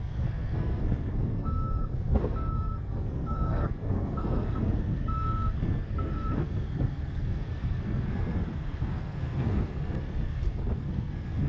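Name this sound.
reversing alarm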